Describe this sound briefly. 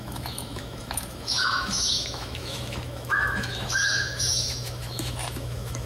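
Pomeranian puppy whimpering.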